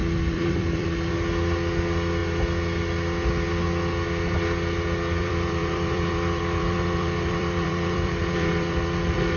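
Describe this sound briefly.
1983 Tohatsu 15 hp two-stroke outboard running steadily at speed, with wake water rushing behind the boat.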